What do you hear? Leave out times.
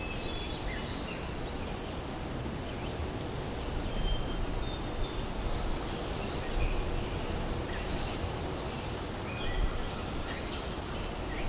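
Outdoor insect chorus: a steady high drone of insects with many short bird chirps scattered through it, over an uneven low rumble.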